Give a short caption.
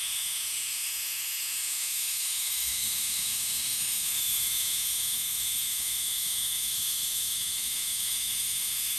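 Compressed air hissing steadily through the venturi of an EASYBERG pneumatic oil extractor as it pulls vacuum to draw engine oil into the tank.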